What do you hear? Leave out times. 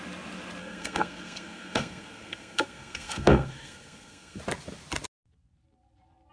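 A softcover book being handled: a series of sharp knocks and rustles as it is shut and turned over in the hands.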